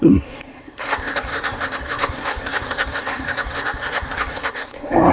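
The electric starter of a Yamaha TW200 cranks its single-cylinder engine for about four seconds, turning it over at a steady beat of roughly five a second without it firing. The bike has just stalled in deep creek water.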